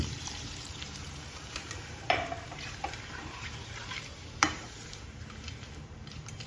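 Water poured into a hot kadai of fried mutton masala, sizzling, then stirred in with a spatula, with a few sharp knocks of the spatula against the pan.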